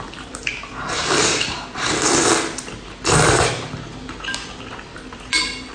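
A person blowing on a spoonful of hot noodle soup: three breathy puffs, the third the loudest, then a sharp clink of utensils on the metal pot near the end.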